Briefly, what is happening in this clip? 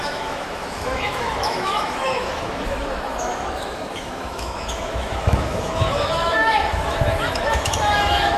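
Cloth dodgeballs bouncing and striking the wooden floor of a large sports hall, with players' voices calling in the hall.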